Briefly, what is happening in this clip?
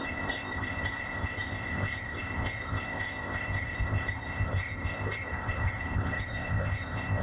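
Canadian Pacific freight train's lead GE ES44AC diesel locomotive and trailing units passing at low speed, engines rumbling louder as they draw near.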